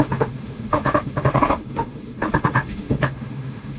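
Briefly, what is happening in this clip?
Cooking sounds: sparse sharp taps and clinks of a bowl and utensils.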